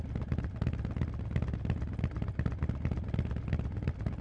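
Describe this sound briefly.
Harley-Davidson Forty-Eight's air-cooled 1200 cc V-twin through loud Vance & Hines exhausts, idling.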